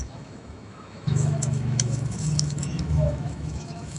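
Stiff folded paper crinkling and rustling as a cut paper snowflake is unfolded and pressed flat by hand, in scattered faint crackles. From about a second in, a low steady hum runs underneath.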